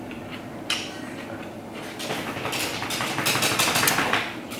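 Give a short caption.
Close-miked eating sounds: chewing with a few sharp mouth clicks.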